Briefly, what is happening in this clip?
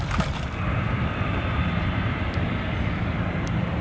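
Boeing 737 jet engines at take-off power on the runway: a steady rumble with a low hum and a high whine.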